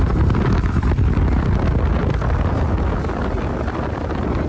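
Heavy wind buffeting the microphone of a phone held out on a moving motorcycle, with the bike's running and road noise underneath.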